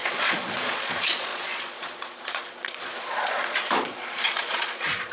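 A deck of playing cards being handled and dealt: irregular rustling and light clicks, with a sharper click about a second in and another near four seconds.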